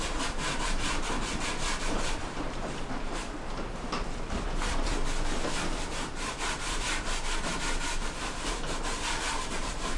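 A pad rubbing over a steel stovepipe by hand in rapid, repeated back-and-forth strokes, a steady scrubbing rasp.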